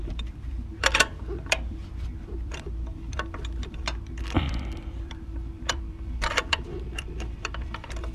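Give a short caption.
Irregular metal clicks and clinks of a hand wrench being fitted and worked on the serpentine belt tensioner pulley bolt, over a steady low hum.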